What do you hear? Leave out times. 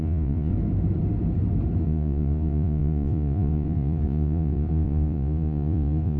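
Steady engine and air noise inside the cabin of an Airbus A321neo jet airliner, with a faint whine that slowly creeps up in pitch.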